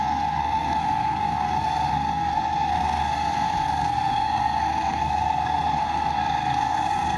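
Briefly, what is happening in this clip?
Combine harvester running steadily as it cuts paddy: a continuous engine drone under a steady high whine from the machine.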